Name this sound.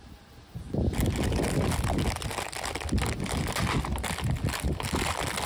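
popcorn packaging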